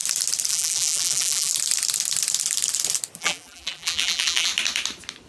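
Paint marker pen shaken hard, the mixing ball inside rattling in rapid clicks to stir the paint. The rattling stops about two and a half seconds in, starts again for a second or so, then stops.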